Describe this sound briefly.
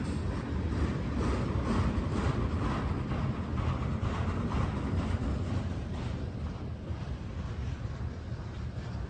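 Freight train of tank cars and flatcars rolling past, a steady low rumble of wheels on rail.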